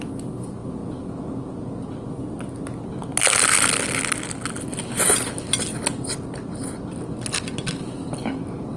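A crunching bite into a fried banana turon, its crisp sugar-glazed spring-roll wrapper cracking loudly about three and a half seconds in. Smaller crunches follow as it is chewed.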